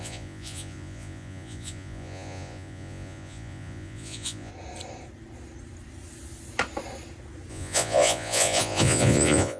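Small metal hand tools clinking and clattering as they are rummaged through. There are light scattered clicks at first, a sharp click about six and a half seconds in, then a loud burst of jangling clatter near the end.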